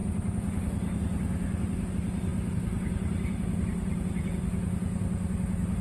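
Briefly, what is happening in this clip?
A small engine running steadily at low revs.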